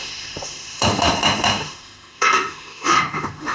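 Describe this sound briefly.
Slotted steel spatula scraping and knocking against an aluminium kadhai as vegetables are stirred.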